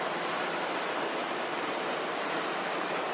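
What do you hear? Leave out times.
Liebherr R960 demolition excavator's diesel engine running under load while its hydraulic crushing jaws bite and grind into reinforced concrete, a steady clattering grind of concrete and steel with a few sharper knocks.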